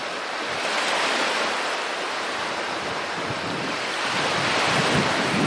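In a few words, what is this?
sea waves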